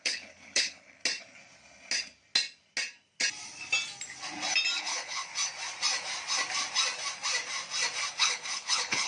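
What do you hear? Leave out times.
Metal knocking and scraping inside the stock steel muffler canister of a Yamaha Lexi scooter as its internal baffles are gouged out. A few separate knocks come first.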